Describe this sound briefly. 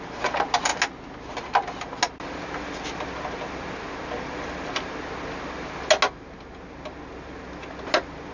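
Sharp clicks and knocks of painted pressed-steel and plastic toy forklift parts being handled and fitted together, irregular.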